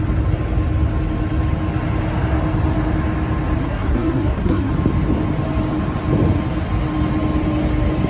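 Two GE90-115B turbofans of a Japan Airlines Boeing 777-300ER at takeoff thrust on the takeoff roll: a steady, heavy jet roar with a deep rumble and a steady tone running through it.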